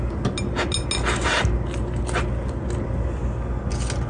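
Soft rubbing and rustling as a stick of butter is wiped over a stack of hot fried meat-filled flatbreads, with a few light clicks about a second in, over a low steady hum.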